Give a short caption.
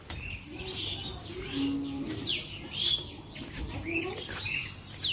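Birds calling repeatedly.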